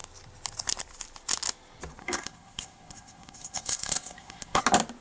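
A hockey card pack's wrapper crinkling and tearing as gloved hands open it, in a run of irregular short rustles.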